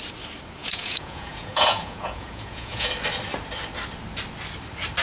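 Scattered light metallic clicks and clinks, about eight, from galvanised steel D shackles handled in gloved hands.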